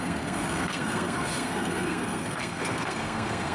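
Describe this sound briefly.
Heil 7000 automated side-loader garbage truck's diesel engine running as its hydraulic arm grips and lifts a curbside cart, with several short, sharp air hisses from the brakes.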